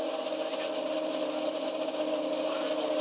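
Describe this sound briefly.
Porsche Carrera GT's 5.7-litre V10 engine running steadily through its exhaust, heard close to the tailpipes with no revving.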